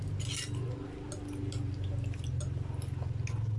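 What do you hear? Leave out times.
Noodles being slurped and eaten, with short clicks of a metal fork and spoon against a glass bowl.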